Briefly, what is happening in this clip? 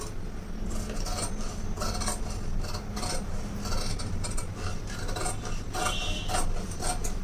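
Large tailoring scissors cutting through blouse fabric along a chalk-marked line: a run of irregular snips, with the blades rubbing and rasping along the cloth. A steady low hum runs underneath.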